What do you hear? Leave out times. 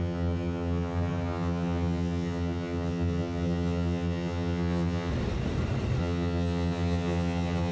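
Red Huis Ten Bosch limited express electric train running past close by.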